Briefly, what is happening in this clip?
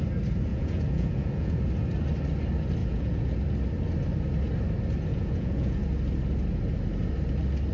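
Jet airliner cabin noise over the wing during takeoff: the engines at takeoff thrust make a loud, steady rumble that carries on unbroken as the plane leaves the runway and climbs.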